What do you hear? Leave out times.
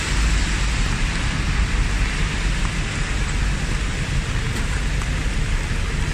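Steady rain falling: an even hiss with a low rumble underneath.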